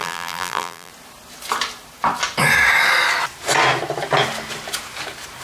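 Metal clinks and knocks from working a toilet closet bolt at the porcelain base, with a short scraping rustle just under two and a half seconds in and a sharp knock about three and a half seconds in.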